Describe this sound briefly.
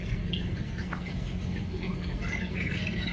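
Harbour water lapping and splashing.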